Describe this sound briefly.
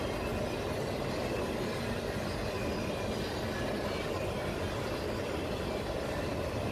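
A train's railroad cars rolling past on the track.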